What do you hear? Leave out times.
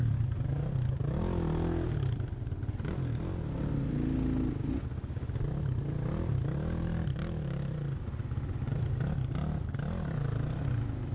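Kawasaki KLR650's single-cylinder engine running under the rider, its revs rising and falling with the throttle as the bike works along a rough trail.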